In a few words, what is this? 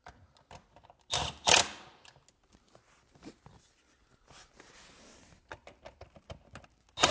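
power driver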